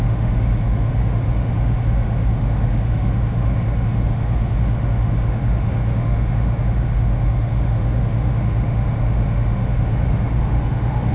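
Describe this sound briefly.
Steady low drone of a semi truck's engine and tyres, heard inside the cab while cruising on the highway.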